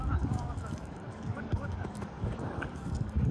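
A football kicked once, a single sharp thud about one and a half seconds in, with players shouting to each other.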